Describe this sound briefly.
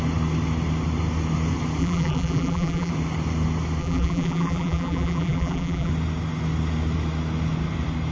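Kubota DC-70G PRO rice combine harvester's diesel engine and threshing machinery running steadily under load while harvesting. The sound slowly fades as the machine moves away.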